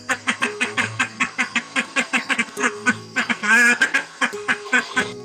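An animal calling in a rapid run of short, quack-like notes, about five or six a second, with one louder, longer wavering call about three and a half seconds in.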